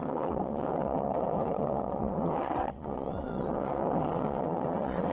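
Skateboard wheels rolling on an asphalt path: a steady, rough rumble, with a brief break about two and a half seconds in.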